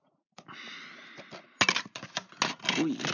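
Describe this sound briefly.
Plastic DVD case being handled.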